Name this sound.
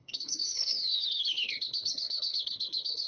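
human whistle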